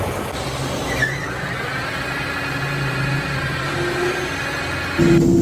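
Metalworking shop machinery running, the sound changing with each cut. First a metal lathe turning a steel stud, with a brief chirp about a second in. Then a steadier machine hum with a high whine, and near the end a louder electric motor hum with a strong steady low tone.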